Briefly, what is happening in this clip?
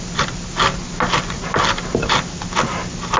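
Knife chopping walnuts on a cutting board.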